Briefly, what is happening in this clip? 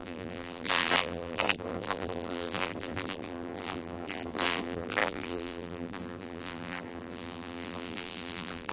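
Scattered light clicks and knocks of a metal knife and an aluminium baking tray being handled while a slab of baked macaroons is cut into pieces and lifted out.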